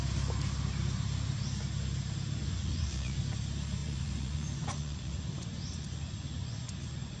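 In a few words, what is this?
vehicle engine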